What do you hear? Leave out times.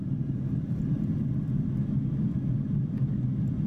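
A steady low mechanical drone, even in level throughout.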